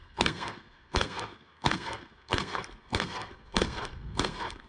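Glock 48 9mm pistol firing a steady string of eight shots, about two-thirds of a second apart, each shot followed by a short echo.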